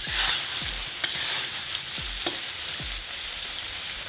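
Potato wedges sizzling in hot oil in a cast-iron kazan, with a steady frying hiss. A wooden spatula stirs them, giving a few scrapes and knocks against the pan.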